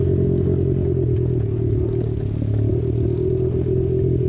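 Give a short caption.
Small four-stroke single-cylinder pit bike engine running under way on a trail, its revs rising and dipping a little, with the bike clattering over rough ground.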